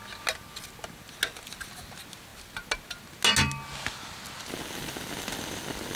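Small hard objects being handled: a few sharp clicks, then a louder clink with a brief metallic ring about three seconds in. After that, a soft steady hiss sets in.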